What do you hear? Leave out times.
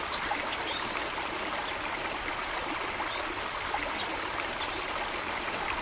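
A stream running steadily as a continuous, even rush of water. Brief high ticks are scattered through it.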